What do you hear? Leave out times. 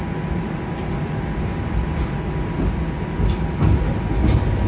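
Toronto TTC streetcar heard from inside the car as it runs along the track: a steady low rumble of wheels and running gear, with a faint steady whine and scattered light clicks and knocks.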